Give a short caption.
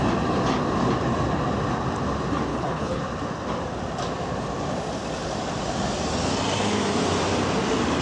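Tram approaching and passing close by.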